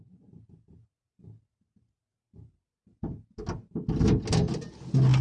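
Camping gear being shifted and pulled out of a car's cargo area under the open rear hatch: a few faint muffled sounds, then sudden clattering knocks and rustling from about three seconds in.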